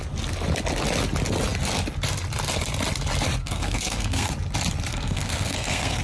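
Glossy saree catalogue pages crinkling and rustling as they are handled and fanned out, in irregular crackles.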